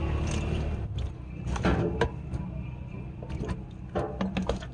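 Scattered light knocks and clicks of objects being handled, over a faint low rumble that fades within the first second.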